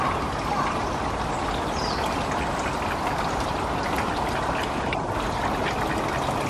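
Water running and trickling steadily, a continuous even wash of sound.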